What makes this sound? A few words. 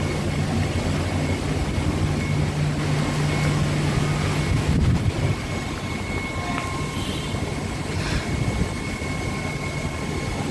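air conditioner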